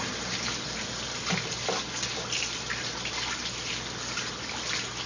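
Water running steadily from a tap, a continuous hiss with small splashes and drips through it.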